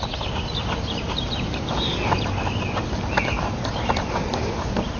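Birds chirping, with scattered light clicks and taps of metal parts as the bar nuts are put on a chainsaw's bar studs by hand.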